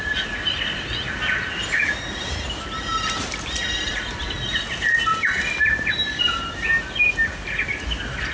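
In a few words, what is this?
birds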